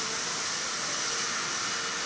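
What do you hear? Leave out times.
Steady machinery noise of a copper tube factory hall: a constant, even rushing hiss with faint steady tones in it.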